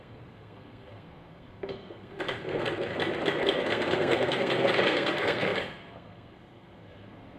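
Sewing machine stitching a seam through folded cotton fabric, running in one burst of rapid ticking stitches for about three and a half seconds, starting about two seconds in and stopping near six seconds, with a single click just before it starts.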